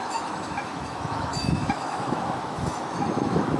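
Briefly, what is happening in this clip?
Wind chimes ringing on and off in a breeze, with gusts of wind buffeting the microphone.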